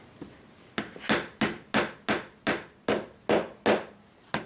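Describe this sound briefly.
A hammer tapping a glued wooden wedge into the back joint of an antique chair.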